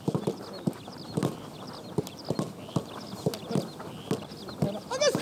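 Footballs being kicked on a grass pitch in a passing drill: a run of sharp, irregular thuds, with several balls in play at once.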